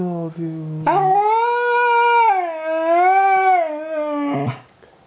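Siberian husky howling: a short howl, then a long one of about three and a half seconds whose pitch wavers up and down, ending about four and a half seconds in.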